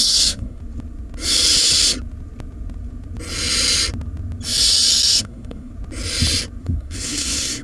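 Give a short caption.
Barn owl nestlings hissing.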